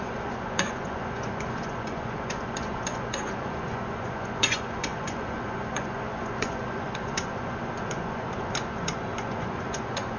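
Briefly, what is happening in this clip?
A cooking utensil clinking and scraping against a frying pan of simmering vegetables.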